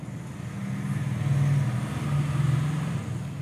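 Low engine rumble of a passing road vehicle, swelling about half a second in and fading near the end.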